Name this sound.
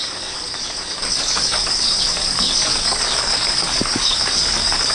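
insects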